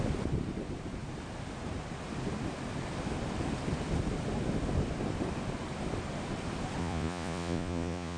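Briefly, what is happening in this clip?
Steady roar of a large whitewater rapid: river water churning and breaking over a big standing wave.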